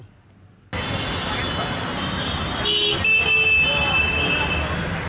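City street traffic noise, with a vehicle horn honking about three seconds in. The street sound cuts in about a second in and stops abruptly near the end.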